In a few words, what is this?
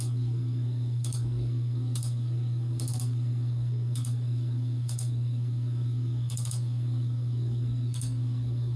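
computer clicks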